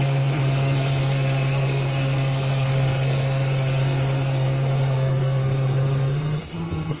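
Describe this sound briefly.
Blue Heron 120 pulse jet engine running with a steady low drone.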